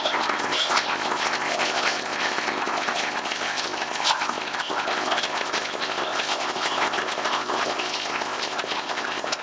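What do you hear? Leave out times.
Chicken pieces in gravy boiling hard in a large kadai over a wood fire: steady bubbling and sizzling, thick with many small crackles.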